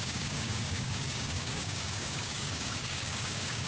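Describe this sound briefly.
Heavy rain pouring steadily, with thunder rumbling low underneath and swelling and fading several times.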